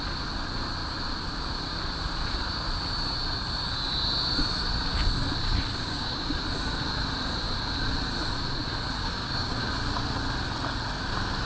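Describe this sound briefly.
Motorcycles riding slowly over a rough dirt trail: steady engine and riding noise.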